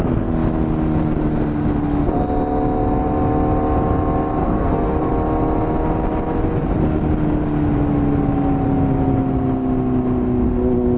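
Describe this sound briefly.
Kawasaki Z900's inline-four engine through an aftermarket exhaust under way: it cruises with its pitch drifting and dropping at a few gear changes.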